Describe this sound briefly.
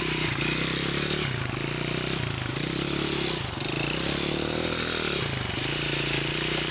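Honda CRF100F dirt bike's single-cylinder four-stroke engine pulling away hard.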